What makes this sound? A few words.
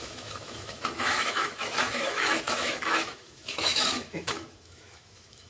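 spoon stirring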